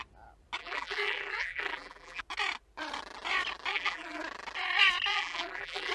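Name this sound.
prairie dog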